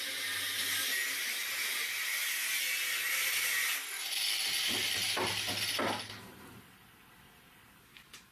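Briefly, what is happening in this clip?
Angle grinder with an abrasive cut-off disc cutting a steel pipe clamped in a vise.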